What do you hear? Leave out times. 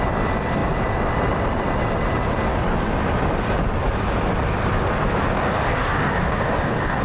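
Steady rush of wind on the microphone and road noise from a motorbike riding along a road.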